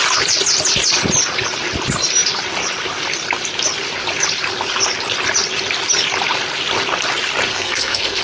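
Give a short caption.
Small garden water feature trickling steadily while a Eurasian blackbird bathes in it.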